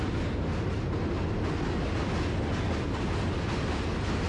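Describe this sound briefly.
New York City subway train running across the Manhattan Bridge's steel span right beside the walkway: a loud, steady rumble.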